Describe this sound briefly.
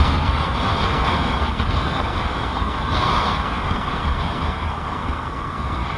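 Wind rush and road noise on a microphone riding on a moving motorcycle, with a low rumble underneath. The noise eases off gradually.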